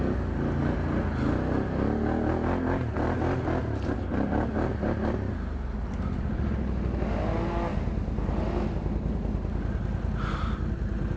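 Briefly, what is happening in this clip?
ATV engine running under changing throttle, its pitch rising and falling as it rides over rough trail.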